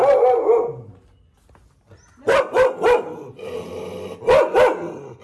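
Dog barking: one long, wavering bark at the start, then three quick sharp barks about halfway through and two more near the end.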